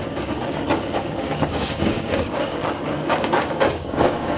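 Handheld kitchen blowtorch burning with a steady hiss of flame as it sears the sauce on sliced pork trotters.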